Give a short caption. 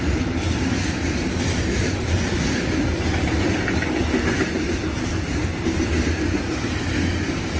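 Freight train approaching along the track.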